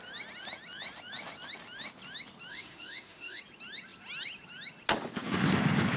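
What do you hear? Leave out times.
Birds calling with many short squeaky chirps.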